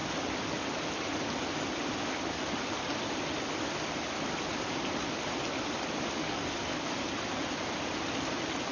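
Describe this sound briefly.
Running water rushing steadily, an even, unbroken sound.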